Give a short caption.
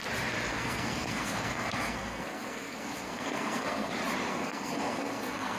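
A car passing.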